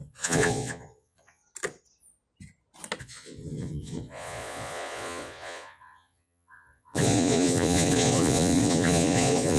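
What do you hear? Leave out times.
Electrolux 12 kg top-loading washing machine agitating a load of water and clothes.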